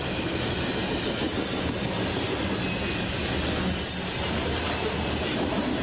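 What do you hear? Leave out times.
Covered hopper cars of a freight train rolling steadily past at close range, steel wheels running and clicking over the rail joints.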